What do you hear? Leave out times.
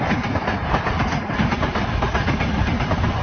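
Wheels of a passing train knocking on the rail joints, steady and unbroken.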